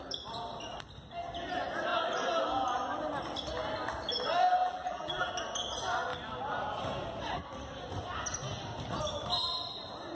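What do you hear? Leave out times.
A basketball dribbling and bouncing on a hardwood gym floor during play.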